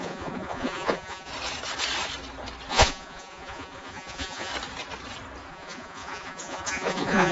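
A person chewing soft food (burger patties and cheese), with faint paper-wrapper rustles and one sharp click a little over two and a half seconds in.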